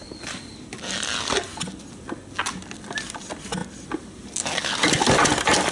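Early Yanmar K2 single-cylinder diesel engine being hand-cranked, then catching about four seconds in and firing in a fast, loud run of knocks as it starts from cold.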